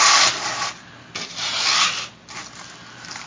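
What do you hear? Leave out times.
A metal chain necklace being handled, its links rustling and clinking together in several short bursts.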